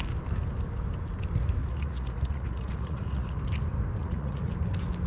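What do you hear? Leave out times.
Kittens chewing and lapping wet cat food close up: many small, quick wet clicks over a steady low rumble.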